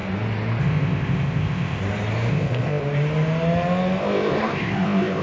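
A motor engine running, its pitch rising steadily for a few seconds as it speeds up, then holding level near the end.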